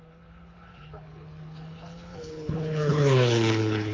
Silverstone Circuit, Towcester, UK - british motorcycle grand prix 2021 ... moto grand prix ...
moto grand prix free practice two ... maggotts ... olympus 14 integral mics ...